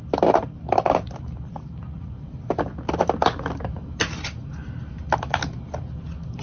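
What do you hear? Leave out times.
Scattered plastic clicks and light knocks as AA batteries are handled and fitted into a toy laptop's battery compartment, with the plastic cover set in place.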